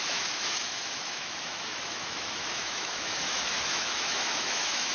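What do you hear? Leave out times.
Sea surf washing on the shore, a steady rushing with some wind on the microphone.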